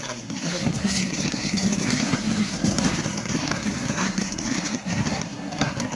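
Steady wind noise on the microphone, with gum boots and trekking poles crunching and tapping on the frozen river ice as trekkers walk.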